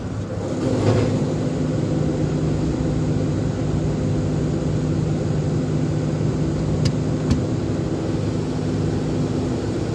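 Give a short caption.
Automatic tunnel car wash machinery heard from inside the car.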